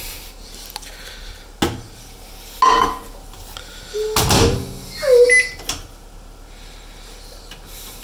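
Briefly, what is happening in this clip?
Bowl and microwave-door handling: several knocks and clatters.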